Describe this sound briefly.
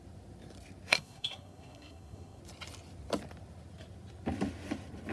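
Hands handling trading cards: a few sharp taps and clicks.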